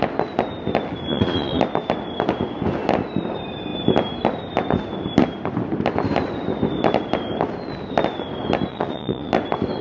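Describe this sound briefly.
Many fireworks going off over the city at once, a dense, unbroken run of bangs and crackles.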